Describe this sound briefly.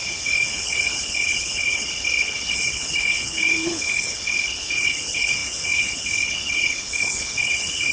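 Evening insect chorus: a steady, fast-pulsed trill.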